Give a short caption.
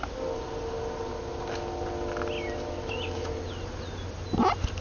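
Outdoor ambience.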